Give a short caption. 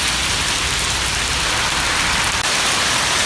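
Steady rain falling on the road and pavement, an even hiss throughout.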